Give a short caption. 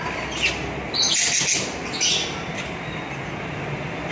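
Cockatiels calling in short, high chirps and squawks.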